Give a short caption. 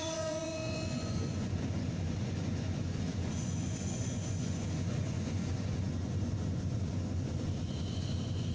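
Hitachi diesel-electric locomotive running steadily under way, its engine giving a deep, even drone.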